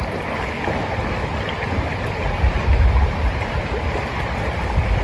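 Shallow river running over rocks and logs: a steady rushing of water, with a few low rumbles, the strongest about three seconds in.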